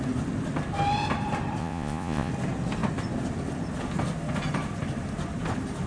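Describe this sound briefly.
Railway coaches running past: a steady rumble with repeated clicks of wheels over rail joints.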